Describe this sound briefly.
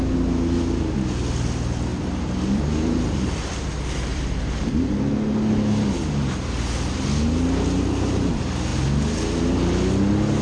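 Jet ski engine running under changing throttle, its pitch rising and falling again and again, over the rush of wind and water.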